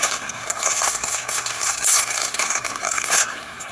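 A small plastic zip bag holding a set of polyhedral dice being handled: the plastic crinkles and the dice click against each other, irregularly, with a couple of louder rustles about two and three seconds in.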